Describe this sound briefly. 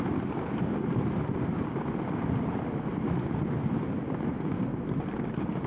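Distant fireworks going off without pause, merging into a steady loud rumble and crackle, with wind on the microphone.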